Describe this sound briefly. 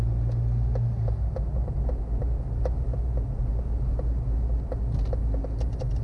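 Vehicle driving along a road, heard from inside the cabin: a steady low engine and road rumble, with scattered small clicks and rattles.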